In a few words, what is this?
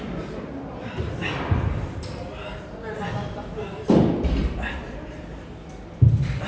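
dumbbell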